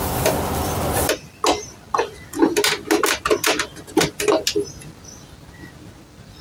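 Steady faint hiss that stops suddenly about a second in. Then about a dozen light plastic clicks over three seconds as the handwheel of a Singer Heavy Duty 4432 sewing machine is twisted and pulled off its shaft.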